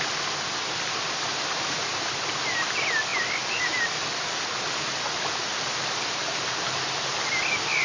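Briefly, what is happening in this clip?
Steady rush of falling water.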